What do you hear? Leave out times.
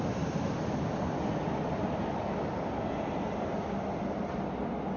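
Keihan 800-series electric train pulling out of an underground station. The Toyo IGBT three-level VVVF inverter whine rises as it accelerates, over the rumble of wheels on rail.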